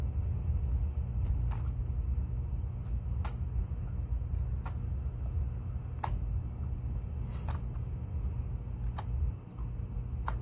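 A steady low rumble, with short sharp clicks about every second and a half.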